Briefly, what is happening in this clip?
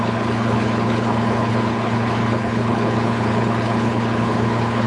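Engine-driven circular sawmill running at a steady speed, its large blade spinning on belt drives while sawing white pine. The hum holds one even pitch throughout.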